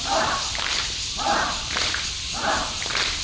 in the Park, Many elderly people doing health exercises, Cicada cry, Birds sound, traffic sound